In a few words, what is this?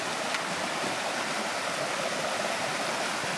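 stream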